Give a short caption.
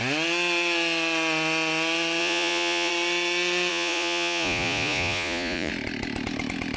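Husqvarna 572XP two-stroke chainsaw with a 24-inch bar and freshly hand-filed chain, bucking a log into firewood rounds.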